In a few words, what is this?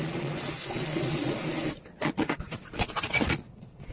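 dishwasher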